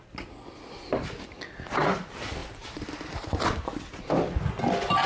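Several separate knocks and clicks, about a second apart: a metal DEF injector being handled and set down on a plastic tool-case lid.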